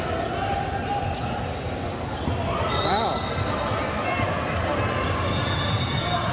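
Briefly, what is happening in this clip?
A basketball bouncing on a hardwood gym floor during play, with players' and spectators' voices carrying through the large, echoing hall.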